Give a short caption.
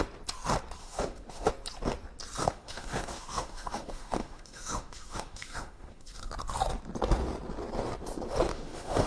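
Frozen shaved ice being bitten and chewed, a continuous dense crunching of ice between the teeth, with a few louder bites along the way.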